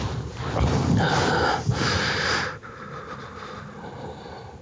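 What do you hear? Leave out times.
A man crying: ragged, wheezing sobs and gasping breaths come in waves.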